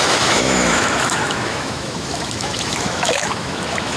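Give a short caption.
Calm sea water lapping and sloshing against a phone held at the surface.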